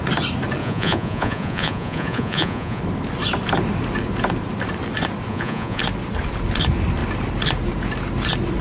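Hand-held pressure pump with gauge being squeezed stroke after stroke, giving a sharp click about every three-quarters of a second. The strokes build pressure in the turbo's wastegate actuator capsule to check that the wastegate opens.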